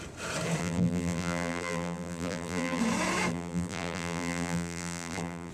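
Braided lacing rope rubbing and scraping as it is pulled through the trampoline's lacing holes and over the buttons on a Hobie Miracle 20 catamaran's rear crossbar, with a couple of sharp knocks as the line is handled.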